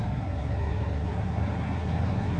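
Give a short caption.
1929 Ford Model A roadster truck's engine pulling away and driving.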